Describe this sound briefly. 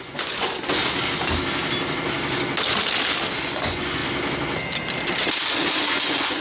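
Band sawmill blade cut-to-length machine feeding the toothed steel blade strip through its rollers: a steady motor hum with repeated metallic clicks and rattles, some with a short high ring.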